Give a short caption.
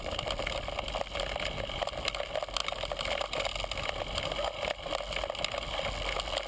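Mountain bike riding fast down a rough dirt forest trail, heard from a camera mounted on the bike: continuous rattling and tyre noise over the ground, with a steady low rumble.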